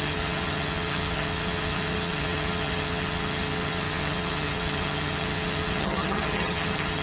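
Steady electrical mains hum with a buzzing stack of overtones, unchanging in level, and a faint brief sound about six seconds in.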